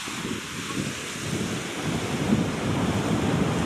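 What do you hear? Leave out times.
Heavy sea surf breaking and churning over a rocky volcanic shore, a steady rushing noise with wind buffeting the microphone.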